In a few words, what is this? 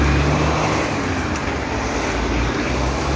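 truck engine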